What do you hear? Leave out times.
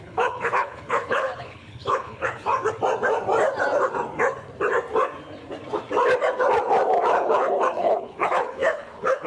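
Many dogs barking and yipping at once, their barks overlapping without a break.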